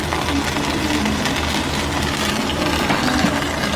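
A consomé-dipped tortilla frying in oil in a skillet: a steady sizzle with scattered little crackling pops.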